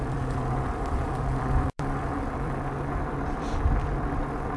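A 500-watt electric fat bike riding on asphalt under throttle: a steady hum from the motor and fat tyres over a low rumble. The sound drops out for an instant about two seconds in.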